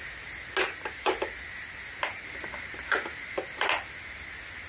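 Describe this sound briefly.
Scattered light clicks and knocks of a metal chainsaw guide bar and chain being handled and seated onto the plastic head of an electric pole saw, irregular.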